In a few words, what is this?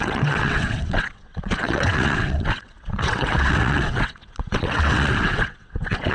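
swimming splashes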